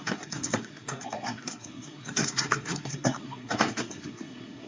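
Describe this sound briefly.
Computer keyboard typing: runs of quick keystroke clicks broken by short pauses.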